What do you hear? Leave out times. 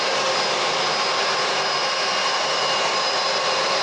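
Jet engines of an Airbus A330-243, its Rolls-Royce Trent 700 turbofans, running steadily: a loud, even jet noise with faint high whining tones over it.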